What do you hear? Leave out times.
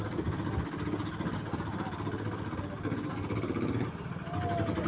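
Motorcycle engine running as it rides slowly through town traffic.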